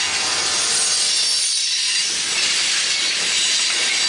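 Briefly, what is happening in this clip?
Locomotive multi-chime air horn sounding a series of blasts on approach.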